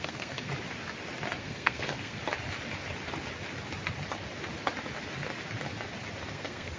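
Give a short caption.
Rain falling.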